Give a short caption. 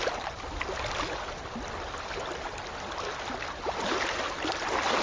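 Ultrasonic dental scaler running with its water spray, removing tartar from the lower front teeth.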